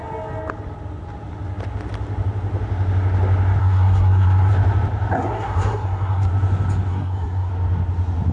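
WDP4B diesel locomotive's horn sounds for about a second, then its two-stroke EMD engine drones at full power, growing louder as the train accelerates toward the listener. Two sharp clicks stand out, one about halfway and one near the end.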